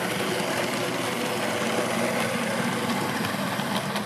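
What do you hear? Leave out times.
Model train running on the layout's track.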